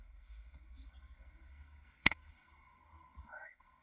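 A single sharp computer mouse click about two seconds in, with a few faint ticks before it, over a faint low hum.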